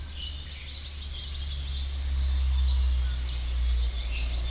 Early morning, Chicken sounds, Birdsong, Dogs barking, at the Hostel